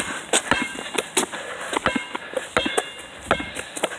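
A series of irregular sharp clicks and crackles, about one or two a second, a few of them followed by a brief faint ring.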